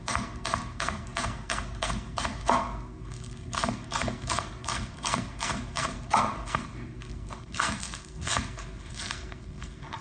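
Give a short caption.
Chef's knife slicing green onions thinly on a plastic cutting board.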